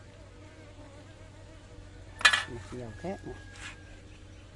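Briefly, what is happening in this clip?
Honeybees buzzing around opened honeycomb frames, a steady faint wavering hum.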